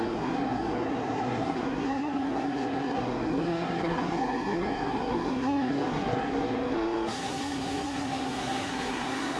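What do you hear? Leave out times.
Pullman-Standard R46 subway train standing at the platform with a steady multi-tone hum, broken by two short bursts of air hiss.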